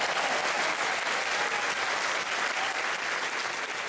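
Crowd applause, many people clapping at once, loud and steady, then fading near the end.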